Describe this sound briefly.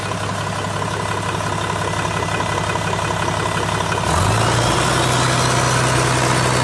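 1997 Mitsubishi 6D16-2AT3 inline-six turbo diesel engine running on a test stand, idling steadily.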